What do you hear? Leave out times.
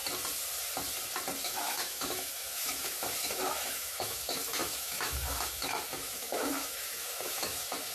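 Onions and ginger-garlic paste frying in oil in an aluminium pressure cooker, sizzling while a metal slotted spatula scrapes and clicks against the pot as it is stirred.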